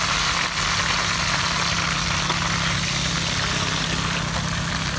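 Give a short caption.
Field rats frying in a wok over a wood fire: a loud, steady sizzling hiss, with a low steady hum underneath.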